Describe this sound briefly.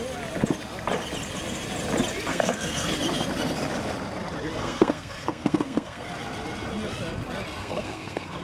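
Two radio-controlled monster trucks launched side by side on a dirt straight. Their motors and gearboxes give a steady high whine over the hiss of tyres on dirt as they run down the track.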